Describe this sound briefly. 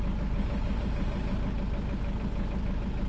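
Bus engine running and road noise heard from inside a moving bus.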